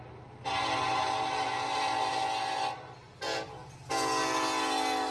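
Locomotive air horn blowing the grade-crossing signal. The tail of one blast is followed by a long blast, a short one, and a final long blast that is held on. A steady low engine rumble runs beneath.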